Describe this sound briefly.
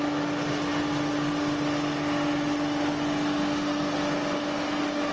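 FBST-220 milling-and-sawing line for small-diameter logs running: a steady, loud machine drone with a constant hum.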